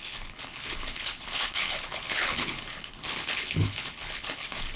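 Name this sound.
card pack wrapper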